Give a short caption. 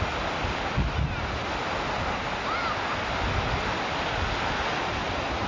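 Surf breaking and washing up a sandy beach in a steady rush, with wind buffeting the camcorder microphone in low rumbling gusts.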